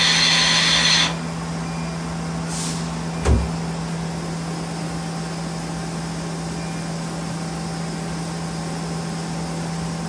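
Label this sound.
CNC lathe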